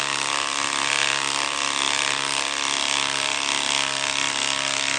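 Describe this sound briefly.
Ryobi HP 3/8-inch cordless impact wrench hammering steadily as it drives a lag screw down into a wooden stump, without a break.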